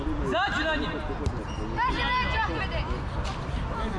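High-pitched shouts from young footballers calling to each other, with one sharp ball kick about one and a half seconds in.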